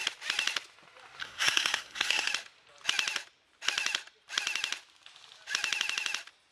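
Airsoft electric gun firing on full auto in about nine short bursts, each well under a second, with brief pauses between them.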